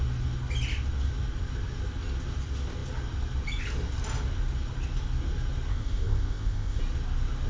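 An animal's short, high calls, three of them spaced a few seconds apart, over a steady low rumble.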